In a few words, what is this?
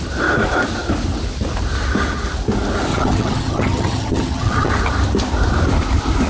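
footsteps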